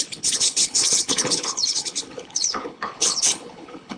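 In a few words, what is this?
budgie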